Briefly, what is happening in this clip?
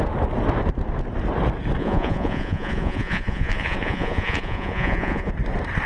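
Wind buffeting the microphone of a chest-mounted GoPro on a moving bicycle, a heavy rumble mixed with tyre and road noise.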